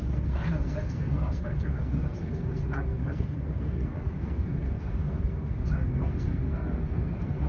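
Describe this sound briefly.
Steady running rumble of a Class 170 Turbostar diesel multiple unit, heard from inside the passenger saloon as the train travels along the line.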